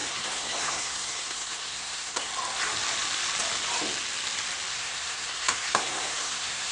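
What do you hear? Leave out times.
Chopped vegetables sizzling in hot oil in a kadai while a metal spoon stirs them, with scattered clinks and scrapes of the spoon against the pan over a steady frying hiss.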